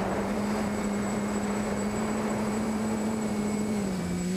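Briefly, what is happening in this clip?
TBS Discovery Pro quadcopter's electric motors and propellers humming steadily, heard from the onboard GoPro.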